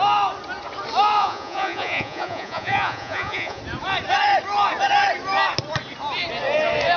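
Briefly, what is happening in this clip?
Several voices shouting and calling out in short bursts across a football pitch, overlapping one another.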